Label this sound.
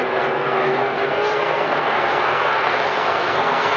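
race car engine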